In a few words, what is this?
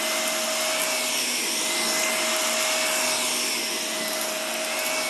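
vacuum cleaner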